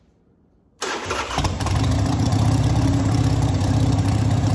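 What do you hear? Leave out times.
Harley-Davidson Sportster 1200's V-twin on its stock exhaust.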